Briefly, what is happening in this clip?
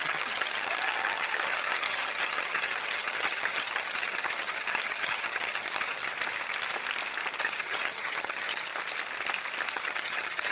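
A large audience applauding.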